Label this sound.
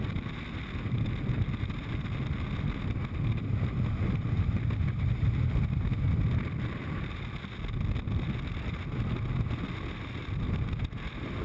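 wind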